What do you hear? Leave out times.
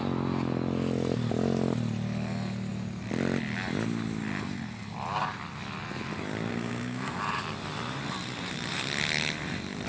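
Several pit bikes racing past on a dirt track, their small single-cylinder engines revving up and down through the gears.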